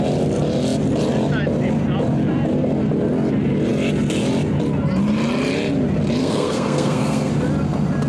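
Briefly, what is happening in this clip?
Light tower's generator engine running at a steady, constant speed close by, a loud unchanging drone, with indistinct speech over it.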